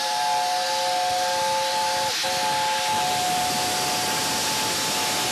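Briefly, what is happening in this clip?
Steam locomotive 60163 Tornado sounding its whistle.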